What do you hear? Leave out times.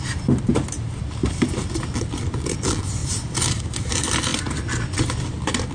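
A thin plastic stencil sheet being pulled and worked loose from a spiral-bound activity book by hand.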